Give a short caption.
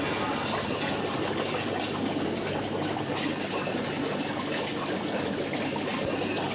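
Aquarium water bubbling and trickling steadily from air-driven sponge filters, with faint pops, over a steady low hum.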